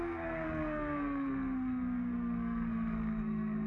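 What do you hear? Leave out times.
2008 Yamaha R6's inline-four engine under racing load.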